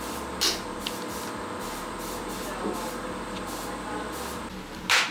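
Two thuds of potter's clay being slapped together and down during wedging, one about half a second in and a louder one near the end, over a steady background hiss.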